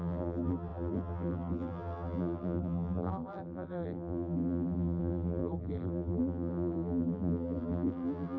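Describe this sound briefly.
Many motorcycle engines running together in a large slow-moving group, idling and being blipped, their pitch repeatedly rising and falling.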